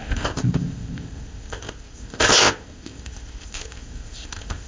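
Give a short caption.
A plastic surprise-egg capsule being handled and snapped open by hand, with sharp plastic clicks.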